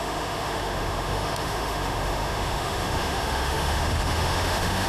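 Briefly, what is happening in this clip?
BMW M2 Competition's twin-turbo straight-six running at low, steady revs, growing louder as the car gets going.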